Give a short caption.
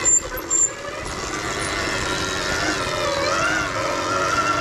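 Off-road motorbike's motor running while riding a trail, its pitch rising and falling with the throttle.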